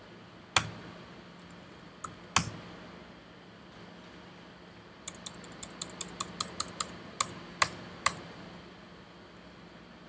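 Computer keyboard being typed on: two single keystrokes in the first few seconds, then a quick run of about a dozen keystrokes from about five seconds in.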